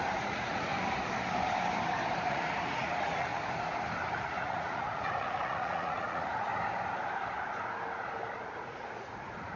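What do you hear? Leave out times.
Highway traffic passing close by.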